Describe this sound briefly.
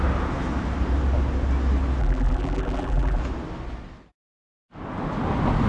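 Street traffic noise: a steady hum of passing cars with low rumble.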